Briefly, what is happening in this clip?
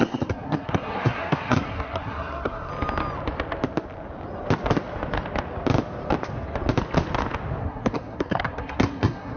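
A big fireworks barrage.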